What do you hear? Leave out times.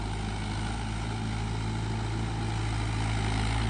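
Tractor's diesel engine running steadily under load as it churns through a flooded paddy field on cage wheels, puddling the mud for rice transplanting.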